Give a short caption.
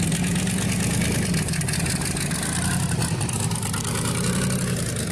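Rat rod pickup's engine running loud and lumpy as the truck creeps along at low speed, its pitch swelling and easing slightly with small changes of throttle.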